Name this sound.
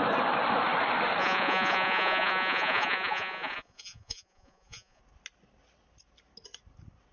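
cutlery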